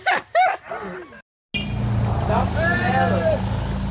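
Young voices shouting loudly, then a brief total dropout in the sound, after which a steady low rumble runs under further calls.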